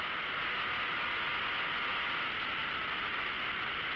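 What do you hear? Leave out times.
Onboard sound of a 600cc race motorcycle at racing speed: heavy wind rush over the camera microphone with the engine's high-revving note beneath it.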